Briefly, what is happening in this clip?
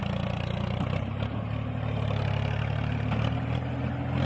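Steady engine-like drone of a miniature tractor, a low hum whose pitch steps down and up several times.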